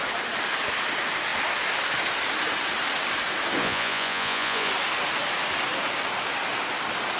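Juney Whank Falls, a woodland waterfall, rushing: a steady, even hiss of falling water.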